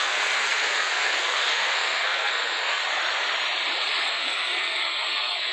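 River water rushing over a rocky ledge in a small cascade, a steady rush with no change, broken by a brief dropout near the end.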